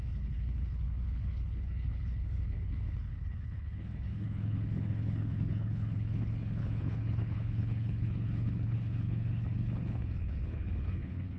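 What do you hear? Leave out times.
Harley-Davidson Road King Special's V-twin engine running steadily under way, heard from the rider's seat.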